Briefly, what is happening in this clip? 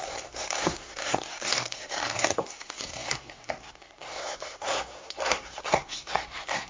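Kitchen knife sawing through a toasted sandwich on a wooden cutting board: rapid crunching strokes through the toasted bread crust.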